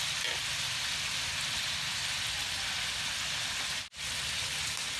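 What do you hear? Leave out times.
Pork sizzling as it stir-fries in hot oil in a metal wok, with the metal spatula clicking and scraping against the pan as it is turned.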